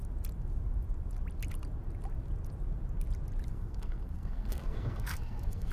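A steady low rumble with scattered sharp clicks and ticks over it, the clicks coming more often in the last couple of seconds.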